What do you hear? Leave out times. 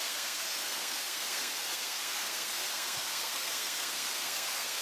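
Small waterfall pouring off a rock ledge into a pool: a steady rush of falling water.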